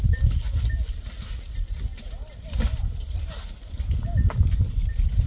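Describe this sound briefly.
A herd of goats moving over stony ground, with irregular sharp clicks of hooves on rocks and a few faint calls, over a steady low rumble.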